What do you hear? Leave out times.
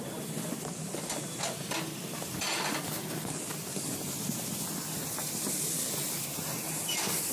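Scattered clicks and knocks of handling and movement.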